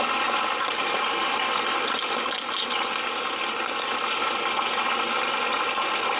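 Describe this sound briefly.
Chicken pieces frying in hot oil in a frying pan: a steady sizzle full of small crackles and pops. A steady hum runs underneath.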